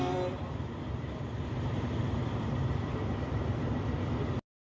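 Truck horn sounding a chord that stops about half a second in, over the steady low rumble of diesel semi-truck engines running. The sound cuts off suddenly near the end.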